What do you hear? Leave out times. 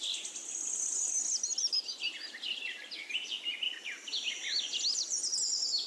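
Several birds chirping and singing at once: quick high calls and rapid rattling trills overlapping, swelling and fading in loudness.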